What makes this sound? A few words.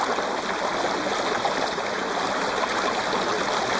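stream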